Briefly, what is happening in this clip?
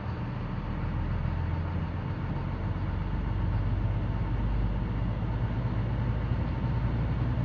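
A 2010 Navistar MaxxForce DT inline-six diesel runs at raised idle for a parked DPF regeneration.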